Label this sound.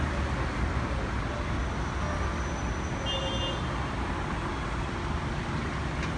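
airport noise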